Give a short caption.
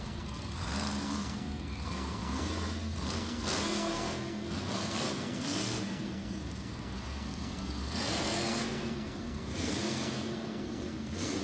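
Monster truck engine running loudly and revving, its pitch rising and falling again and again as it drives about, with short bursts of harsher noise now and then.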